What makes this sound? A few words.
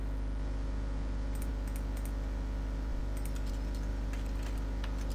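keyboard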